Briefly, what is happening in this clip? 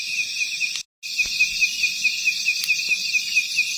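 Night insects chirping in a dense, steady chorus, a fast even pulsing trill.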